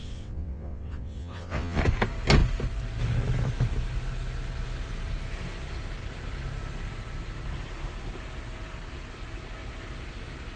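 Jeep Wrangler Sky One-Touch power top opening: a few knocks about one and a half to two and a half seconds in, then the top's electric motor runs steadily as the fabric roof slides back.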